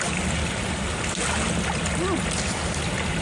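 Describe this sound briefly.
Water running and trickling through a beaver dam as it is pulled apart.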